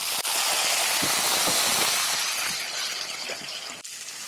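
Chopped tomatoes sizzling as they hit hot oil in a kadai: a loud hiss that fades through the second half, with a few light knocks of a wooden spatula stirring them.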